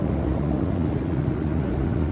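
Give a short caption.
Steady low drone of a passenger airliner cabin, engine and air noise holding even throughout.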